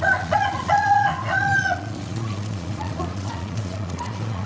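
A rooster crows once, a call of about four notes lasting about two seconds, the last note held longest. A steady low rumble runs underneath.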